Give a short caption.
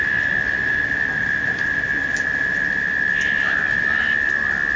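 A chorus of cicadas drones at one steady high pitch, over the hiss of rain falling on leaves and wet paving with scattered raindrop ticks.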